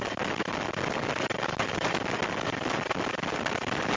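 Helicopter engine and rotor noise heard from inside the cabin in flight, a loud, steady rushing.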